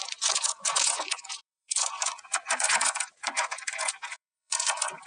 Sound effects > Objects / House appliances
chains foley
Chains being moved slightly, creating a weak tinkling sound
warehouse, foley, chain, metal